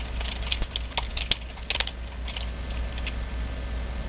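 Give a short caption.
Computer keyboard being typed on in irregular runs of clicks, over a loud steady low hum.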